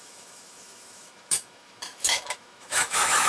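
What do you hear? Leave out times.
A few quiet clinks and knocks.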